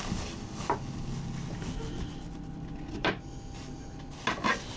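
Knife chopping the ends off a zucchini on a wooden table: a few sharp, separate knocks, the loudest about three and four and a half seconds in.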